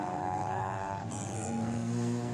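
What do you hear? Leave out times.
Several race car engines running and revving as the cars pull away one after another, each engine note rising as it accelerates and overlapping with the next car's.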